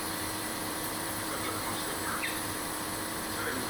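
Compressor nebulizer running with a steady mechanical hum, misting a dose of Pulmicort through an infant face mask.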